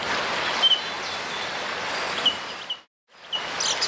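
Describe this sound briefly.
Water running over a beaver dam, a steady rushing, with wild birds calling.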